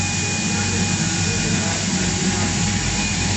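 Plastic tube extrusion line running: a steady machine drone with a low hum and two thin, constant whining tones from the extruder drive and pumps.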